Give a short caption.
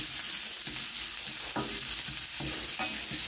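Onion slices frying in hot oil in a pan over a wood fire.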